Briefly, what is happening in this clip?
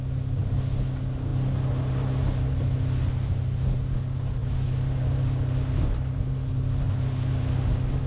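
Suzuki 50 hp four-stroke outboard running at a steady cruising speed, a constant low drone, with water rushing and spraying off the hull through the chop and wind on the microphone.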